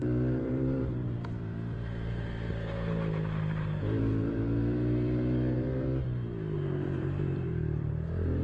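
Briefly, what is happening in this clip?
Honda CRF110F pit bike's small single-cylinder four-stroke engine, on its stock exhaust, being ridden. Its pitch climbs and drops back sharply several times as it is shifted through the gears.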